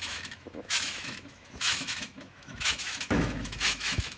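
Trampoline springs and mat jangling and creaking with each bounce, about once a second, with a heavier thump about three seconds in.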